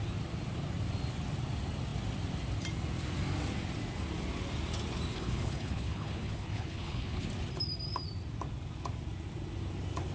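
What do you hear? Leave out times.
Steady low rumble of road traffic.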